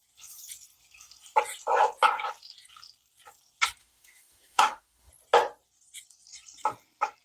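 A spatula stirring and scraping pieces of pork around a nonstick sauté pan as the meat starts to sauté: a string of short knocks and scrapes, roughly one a second.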